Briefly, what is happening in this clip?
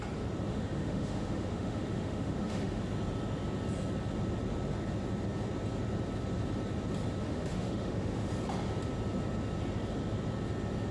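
Steady hum of refrigeration fans and compressor, with a few short sharp taps of steel spatulas on the stainless-steel cold plate of a rolled-ice-cream machine.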